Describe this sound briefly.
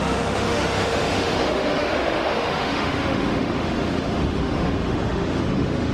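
Engine of a tracked Argo 8x8 all-terrain vehicle running steadily while driving over sea ice, under an even rushing noise of the vehicle's movement.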